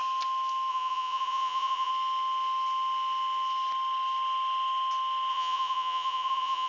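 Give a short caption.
Weather radio speaker sounding the NOAA Weather Radio 1050 Hz warning alarm tone.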